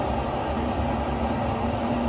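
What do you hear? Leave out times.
Handheld gas torch burning with a steady, unchanging hiss.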